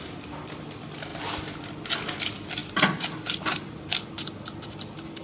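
Greaseproof paper crinkling and crackling as a cartouche is pressed down onto the surface of a béchamel sauce in a saucepan, in a run of quick, sharp crackles that thicken from about one and a half seconds in.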